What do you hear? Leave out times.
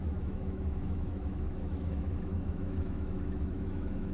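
Steady low machinery hum with a few held low tones inside the cab of 86 class electric locomotive 8606, its equipment running while it stands.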